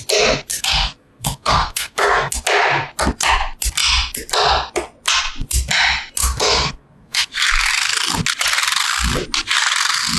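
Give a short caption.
Small magnetic balls clicking and snapping together as strips of them are pressed onto a magnet-ball block: many sharp clicks in quick, irregular succession.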